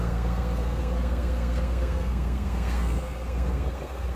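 A road vehicle's engine running steadily, a loud low drone that dips briefly about three seconds in.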